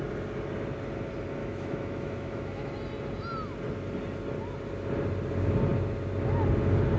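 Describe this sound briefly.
A charter fishing boat's inboard engine running steadily under way, a constant drone over the wash of the water.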